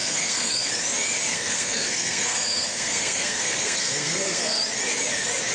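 Several wing slot cars racing on a banked track, their small electric motors whining at a high pitch that rises and falls again and again as they slow into the turns and speed up out of them.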